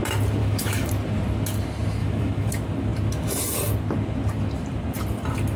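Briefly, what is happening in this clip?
A person eating rice vermicelli noodle soup with chopsticks.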